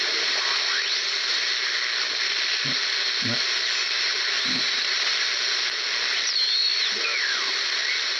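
BC-454B shortwave receiver being tuned across the 3–6 MHz band: a steady hiss of band noise and static, with whistling heterodyne tones that glide up and down as the dial sweeps past stations.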